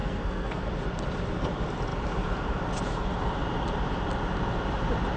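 Steady background noise of road traffic, with a few faint light ticks.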